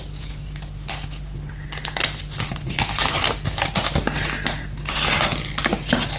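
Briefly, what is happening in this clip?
A sheet of white paper handled by hand, unfolded and refolded: crackling and rustling as creases open and are pressed.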